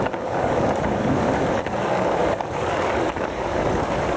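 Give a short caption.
Skateboard wheels rolling on asphalt: a steady roar, with a few sharp clicks as the wheels cross pavement joints or pebbles.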